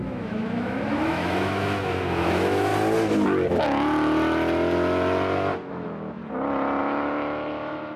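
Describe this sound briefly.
2017 Ford Mustang coupe rally car accelerating hard and passing at speed several times, the engine note rising through the gears with brief drops at the shifts.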